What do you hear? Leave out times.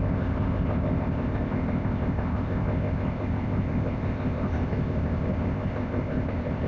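Steady running noise inside the motor car of a Class 319 electric multiple unit under way: the low rumble of wheels on rail and the traction equipment.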